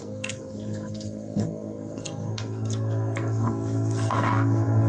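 Close-up eating sounds of meatball soup: a spoon clicking against a plastic bowl again and again, with wet chewing and slurping, loudest about four seconds in. A steady low hum grows louder in the second half.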